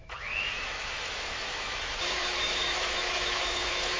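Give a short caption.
Birds chirping faintly over a faint steady hum.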